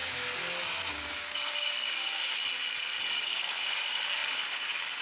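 Semi-automatic wire-feed welder's arc crackling steadily as it welds a joint in steel square tubing.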